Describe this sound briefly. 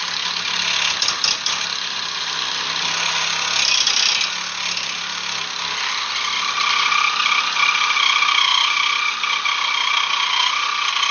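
Small cordless reciprocating saw running steadily as its blade cuts through steel angle iron: a steady motor hum under the grating rasp of the blade on metal.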